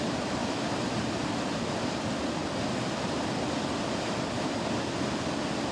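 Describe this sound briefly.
Small waterfall pouring over a rock ledge between boulders: a loud, steady rush of water.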